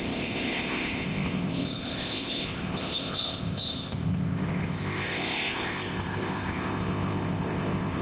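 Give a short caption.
Swaraj 963 FE tractor's three-cylinder diesel engine running steadily at a constant speed, with no revving.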